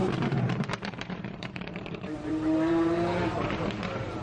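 A supercar's engine passes at speed on a wet track, followed by a run of sharp crackles and pops as the note falls away. About halfway through, the next car's engine is heard approaching, its note rising through a gear and then climbing again.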